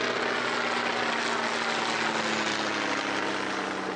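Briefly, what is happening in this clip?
Vintage propeller aircraft engines: a biplane's engine passes overhead.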